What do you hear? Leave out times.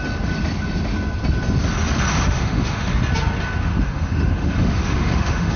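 Freight cars of a slow manifest train rolling past: a steady rumble of wheels on rail with clickety-clack.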